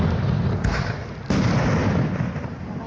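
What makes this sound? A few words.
fireworks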